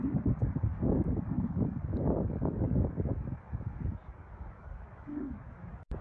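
Wind buffeting the phone's microphone in gusts: a low, uneven rumble that eases off about two-thirds of the way through.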